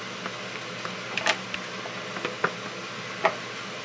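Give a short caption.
Vegetables and shrimp being tipped into a pot and stir-fried with a silicone spatula: a steady hiss with scattered light taps and clicks.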